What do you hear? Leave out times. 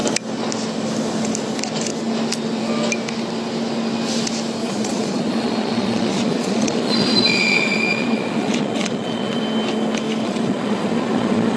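Heavy construction machinery working on a foundation site: a steady diesel engine hum, with short high metallic squeals and clanks at intervals.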